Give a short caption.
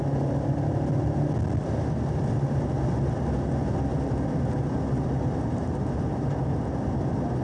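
2017 Camaro SS 1LE's 6.2-litre V8 under track driving.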